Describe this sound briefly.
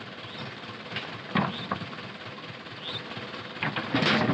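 Rocks knocking and clunking as river stones are loaded by hand onto a dump truck's steel bed, many sharp knocks close together. After a cut, a steady rushing noise carries on under a few scattered stone knocks.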